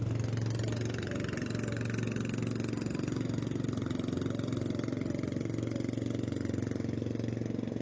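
Engine running steadily with a fast, even beat.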